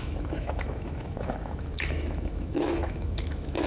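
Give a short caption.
Close-miked eating sounds of a person chewing mouthfuls of spicy instant fried noodles (Mie Sedap Salero Padang), slurping strands in from chopsticks. Wet mouth smacks come as many short, irregular clicks.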